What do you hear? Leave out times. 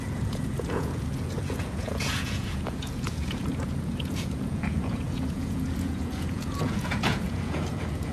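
Several cats chewing and tearing at a cooked chicken carcass: short irregular clicks and smacks, with a couple of louder scuffs, over a steady low hum.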